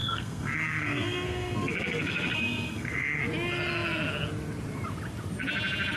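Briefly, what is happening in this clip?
A flock of sheep bleating, many voices overlapping, some with a rapid quaver.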